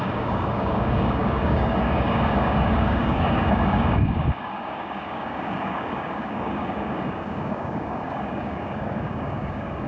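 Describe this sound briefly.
Red LHB passenger coaches of an express passing close by at about 90 km/h, wheels clattering rhythmically over the rail joints.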